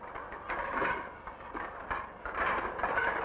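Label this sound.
audience laughter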